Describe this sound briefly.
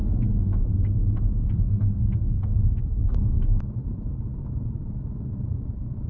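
Car driving slowly, heard from inside the cabin.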